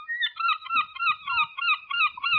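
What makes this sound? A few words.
telephone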